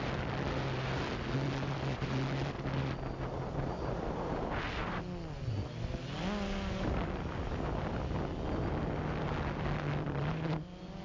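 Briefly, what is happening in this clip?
DJI Phantom quadcopter's motors and propellers humming close up, as picked up by the camera riding on the drone, with some wind noise.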